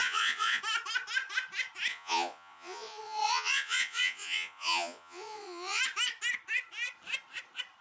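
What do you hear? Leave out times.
A baby laughing hard in several bouts of quick, pulsing laughs, with a few high squeals that rise in pitch.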